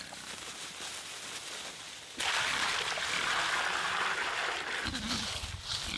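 A plastic bucket being emptied onto the ground: a steady rushing pour that starts suddenly a little over one and a half seconds in and lasts about two and a half seconds. A lower rumble follows near the end.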